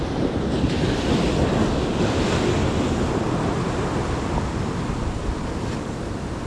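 Ocean surf breaking and washing over shoreline rocks, a steady rushing wash that swells louder about half a second in and then eases off.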